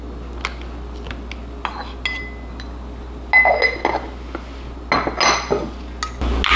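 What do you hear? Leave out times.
Light clinks and taps of a utensil against small ceramic dishes, some ringing briefly, as grated ginger and crushed garlic are scraped into a zip-top bag of chicken.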